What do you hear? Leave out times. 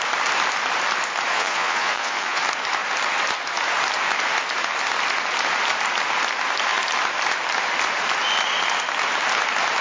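A large crowd applauding steadily, many hands clapping at once in a dense, unbroken patter that holds at the same level throughout.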